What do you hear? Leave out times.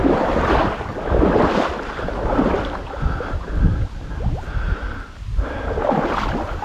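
Reeds rustling and swishing in irregular bursts as someone pushes on foot through a reed bed, with wind buffeting the microphone.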